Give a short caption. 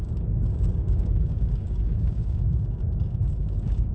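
Steady low rumble of a car driving on a paved road, heard from inside the cabin: engine and tyre noise.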